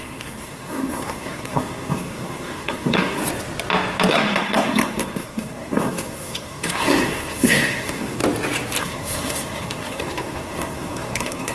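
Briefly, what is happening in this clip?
Hand ratchet clicking in quick runs while valve cover bolts are backed out. Metal tools and loose bolts knock and rattle in between.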